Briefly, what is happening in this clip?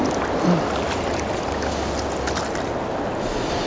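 Steady rush of flowing river water.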